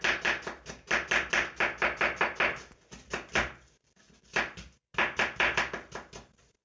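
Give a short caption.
Kitchen knife chopping onion on a plastic cutting board.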